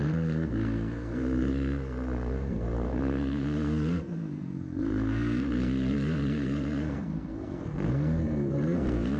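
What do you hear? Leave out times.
Kawasaki motocross bike's single-cylinder four-stroke engine under race throttle, revving up and dropping back over and over as the rider opens and shuts the throttle through the track's jumps and turns, heard from the rider's helmet camera.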